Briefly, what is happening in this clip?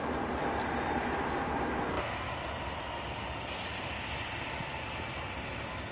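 Double-stack container freight train rolling past: a steady rumble and clatter of wheels on rail, with a thin steady whine over it and a few brief high squeaks.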